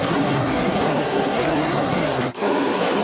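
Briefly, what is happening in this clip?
Steady rushing of the water at Linville Falls, a loud, even noise with no rhythm.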